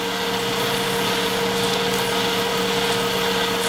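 Small wood lathe running steadily, with a constant motor hum over a light hiss, while fine wet silicon carbide paper is held against the spinning stopper blank.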